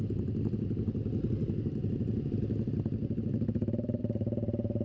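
Yamaha Xabre's single-cylinder 150 cc engine running at low speed, heard from on the bike as it rides over a rough dirt and sand track, picking up a little about four seconds in.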